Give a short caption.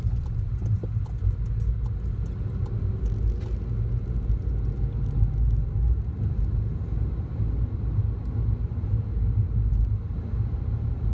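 Steady low rumble of a car driving along city streets, heard from inside the cabin: engine and tyre noise.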